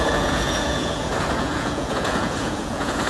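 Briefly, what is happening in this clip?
CN freight train approaching and passing.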